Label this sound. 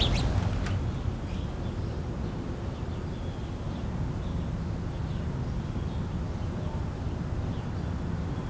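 bird flock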